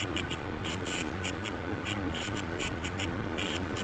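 Stylus writing a word on a tablet screen: a quick, irregular run of short scratching strokes, over a low steady hum.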